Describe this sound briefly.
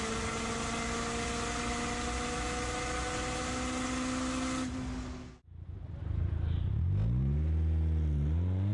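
Honda VTEC four-cylinder engine at full throttle, heard from inside the car.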